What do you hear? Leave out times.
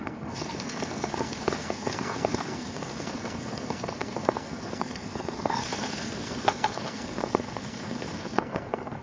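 Rain pattering steadily on the tent, with oil sizzling in a small frying pan as an egg fries.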